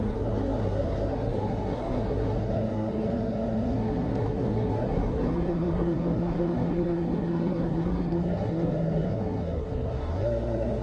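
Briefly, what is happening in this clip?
Motorcycle engine running while riding, its pitch rising and falling slowly with the throttle.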